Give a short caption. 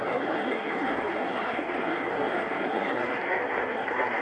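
Steady running noise of the Setsugekka diesel railcar heard from inside, with wheels on rail and the engine in a loud, continuous rumble, as if echoing in a tunnel.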